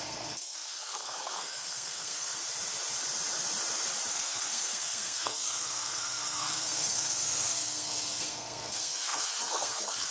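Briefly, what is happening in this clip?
Hypertherm plasma torch on a Torchmate CNC table cutting quarter-inch mild steel with 45 amp shielded consumables: a loud, steady hiss.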